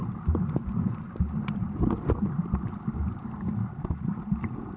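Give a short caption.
Underwater audio picked up by a submerged camera: a muffled, churning rumble of moving water against the housing, with many small clicks and crackles through it.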